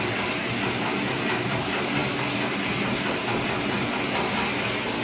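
Steady hiss of room noise with a faint low hum.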